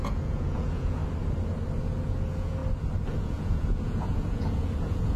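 Two Doosan crawler excavators running steadily, their diesel engines rumbling as the booms swing and lift. A faint steady whine runs underneath, and a single sharp click comes just under half a second in.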